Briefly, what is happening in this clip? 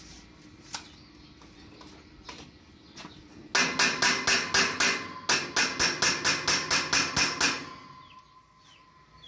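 Chickens clucking, with repeated short falling chirps and scattered knocks.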